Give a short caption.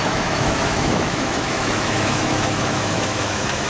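Kubota M7151 tractor's 6.1-litre four-cylinder diesel engine running steadily as it pulls a working Kubota BF3225 round baler.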